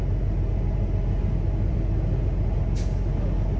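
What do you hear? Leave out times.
Peterbilt 579 semi-truck driving: a steady, loud low engine drone with road noise.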